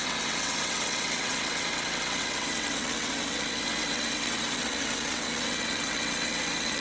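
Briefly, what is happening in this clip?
Huike HKS31G portable bandsaw mill's gasoline engine running steadily under load as the band blade is pushed through a log.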